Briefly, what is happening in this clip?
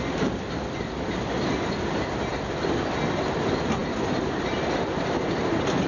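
Diesel locomotives running and rolling slowly past close by, with wheels clacking over the rail joints.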